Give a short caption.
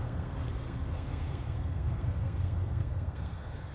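1977 Chevy Camaro Z28's 350 V8 running at an uneven idle.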